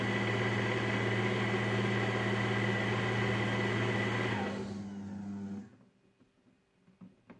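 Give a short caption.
Taurus Mycook 1.6 kitchen robot's mixing motor running steadily with a low hum and a high whine.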